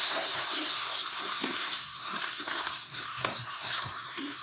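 Boiling water pouring into hot ghee-roasted semolina in a nonstick pan, hissing and spluttering with small crackles as a spatula stirs it; the hiss fades steadily as the pan cools under the water.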